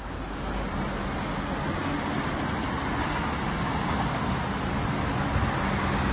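A brief hiss of TV static near the start, then steady outdoor road-traffic noise: car engine and tyre rumble with an even hiss.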